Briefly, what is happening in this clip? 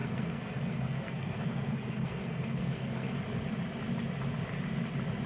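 A pot of vegetable broth at a rolling boil on the cooktop, bubbling steadily.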